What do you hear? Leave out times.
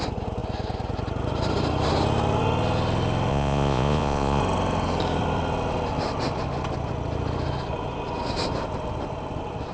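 Harley-Davidson Sportster 883 Iron's air-cooled V-twin engine pulling away and accelerating, its pitch climbing, dropping back as the rider eases off.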